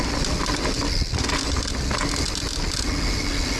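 Mountain bike running fast down a rough dirt trail: tyres rumbling over the ground and the bike rattling and clicking over bumps, with wind rushing over the microphone.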